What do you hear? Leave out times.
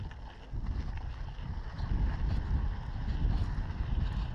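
Wind rushing and buffeting on the microphone of a camera riding along on a mountain bike on a dirt singletrack, with scattered small clicks and rattles from the bike.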